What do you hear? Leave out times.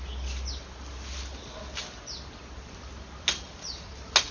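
A blade knocking sharply on a hard surface during hand food preparation, about a dozen single strokes at irregular intervals.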